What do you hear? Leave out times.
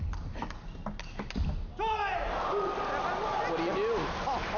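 Table tennis rally.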